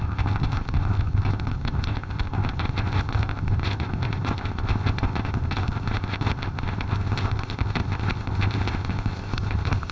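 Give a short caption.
Mountain bike descending a gravel track, heard from a bike-mounted action camera: a steady rush of wind on the microphone with the rumble of tyres on gravel and many small rattles and knocks from stones and the bike.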